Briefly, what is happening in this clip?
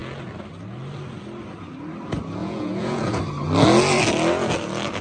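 Dodge Charger doing donuts: the engine revs up and drops back again and again in about five big swells, with the rear tyres spinning and squealing on the asphalt.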